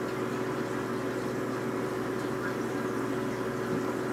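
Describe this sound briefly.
A steady low hum with a faint constant tone, like a small motor or appliance running, with a few faint ticks.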